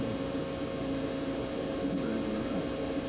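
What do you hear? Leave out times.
A steady, unchanging machine hum with a constant low drone, like a running appliance.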